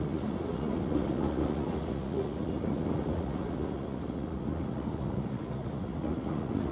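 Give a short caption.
Freight train of coal hopper cars rolling past close by: a steady rumble and clatter of steel wheels on the rails.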